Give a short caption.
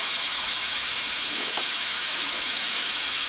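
Water from a garden hose running into a plastic-lined tank.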